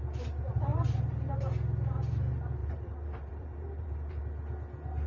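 A steady low rumble, a little louder between about a half and two and a half seconds in, with faint voices over it.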